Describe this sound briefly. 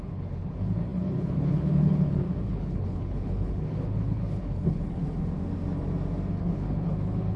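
Mercedes-Benz O 530 G Citaro articulated bus with a Voith automatic gearbox.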